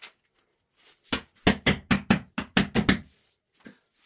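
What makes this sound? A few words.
knocking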